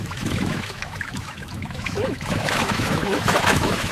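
Lemon sharks thrashing and splashing at the surface as they strike at bait hung on a line. The splashing grows in the second half and is loudest about three and a half seconds in.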